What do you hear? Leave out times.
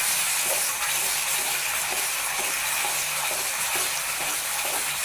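Wooden spatula stirring thick amla halwa in a pot.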